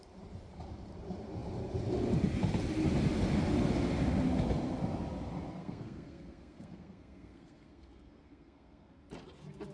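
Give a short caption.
A passenger train passes over the crossing.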